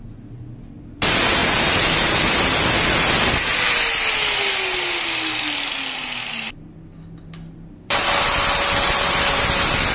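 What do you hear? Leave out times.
Stick welding.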